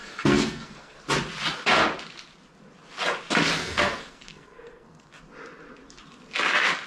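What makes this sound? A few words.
footsteps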